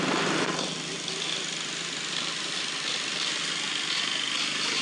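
A long-tailed macaque gnawing a green coconut's husk, one sharp crack about a second in and a few faint clicks after, over a steady high outdoor hiss and a low engine hum that fades early on.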